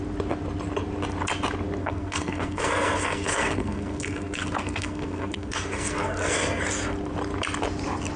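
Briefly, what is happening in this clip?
Close-up eating sounds of a man eating rice and fish by hand: wet chewing and lip smacks with many small clicks, and a few louder bursts as handfuls of rice go into his mouth.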